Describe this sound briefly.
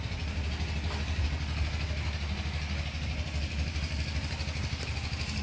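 A small engine running steadily at one speed, an unchanging low drone with an even hiss above it.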